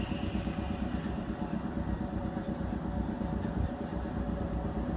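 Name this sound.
train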